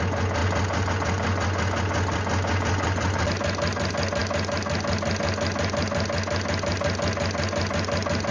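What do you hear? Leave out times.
Vintage stationary engines running steadily, each with a fast, even mechanical knocking beat and valve-gear clatter.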